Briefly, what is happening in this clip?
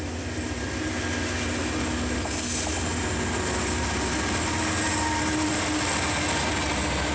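Diesel freight trains on a main line.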